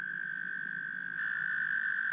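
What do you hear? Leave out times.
Male American toads trilling in a breeding chorus: long, steady high-pitched trills, several overlapping at slightly different pitches.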